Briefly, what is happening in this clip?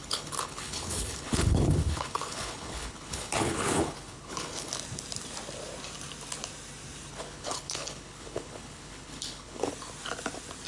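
Close-up chewing and biting into crispy fried chicken: scattered small crunches and wet mouth clicks.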